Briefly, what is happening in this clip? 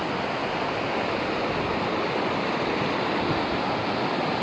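A rocky forest creek rushing, a steady, even hiss of flowing water.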